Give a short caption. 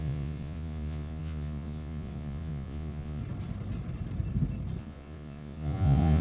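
Engine of a tracked rice combine harvester running steadily under working load while it cuts.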